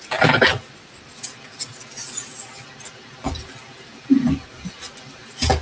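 Craft supplies handled on a tabletop: a roll of glue dots and a pen-like craft tool picked up and set down, giving scattered light clicks and taps, with a brief rustle just under half a second in and a sharper knock just before the end.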